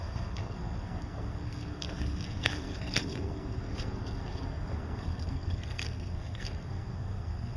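Nine-banded armadillo digging in soil: irregular short scratches and rustles of its claws in dirt and dry leaves, over a steady low rumble.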